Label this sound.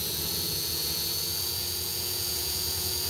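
RC helicopter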